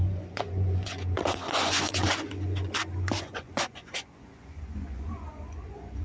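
A kitten's paws and claws scratching and tapping on a plastic ring binder: a run of sharp clicks and scrapes, thickest about two seconds in, dying away before four seconds.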